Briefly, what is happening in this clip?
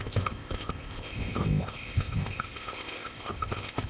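Bicycle freewheel hub ticking steadily as the bike coasts along a concrete road, over a low, uneven rumble of wind on the microphone.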